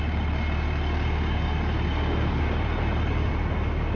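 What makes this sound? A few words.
fire truck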